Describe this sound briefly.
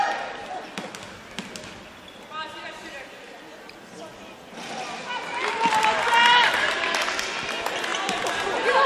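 Indoor basketball arena ambience during a stoppage for free throws: scattered voices and crowd chatter echoing in the hall, with a basketball bouncing on the hardwood floor.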